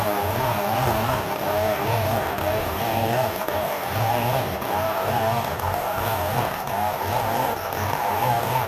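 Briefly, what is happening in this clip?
Chainsaw ripping lengthwise through a beam of ulin (Bornean ironwood), the engine held high under load with its pitch wavering as the chain bites.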